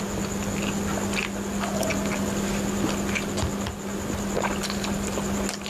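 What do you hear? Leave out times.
Two people chewing and biting grilled chicken kabab close to the microphone, with scattered wet mouth clicks and smacks, over a steady low hum.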